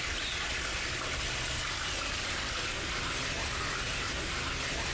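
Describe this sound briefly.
Steady rushing hiss with a low hum underneath, unchanging throughout.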